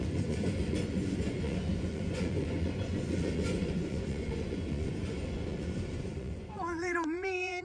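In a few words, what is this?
train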